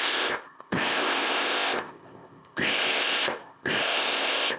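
Vestel steam-generator iron shooting out steam in short hissing bursts: one burst ends about half a second in, then three more follow, each about a second long with brief gaps. The iron is giving steam again after having stopped, a fault cleared with a bicycle pump.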